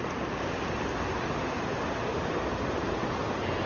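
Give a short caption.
Water rushing over stones where a small channel spills into the river, a steady rush.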